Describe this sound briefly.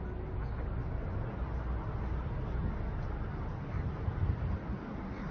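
Steady city ambience: a low, continuous traffic rumble with a faint murmur of crowd voices underneath.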